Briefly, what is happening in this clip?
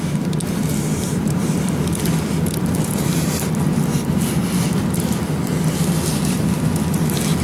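A small hot sealing iron rubbing and sliding over laminating film on a foam model airplane's nose, with scratchy rustling and small crackles as the film is pressed down onto the foam.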